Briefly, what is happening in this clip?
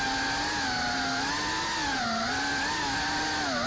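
FPV racing quadcopter's motors and propellers whining.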